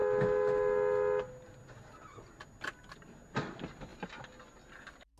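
Car horn held on a steady two-tone blast that cuts off about a second in. Quieter road noise with a few short knocks follows.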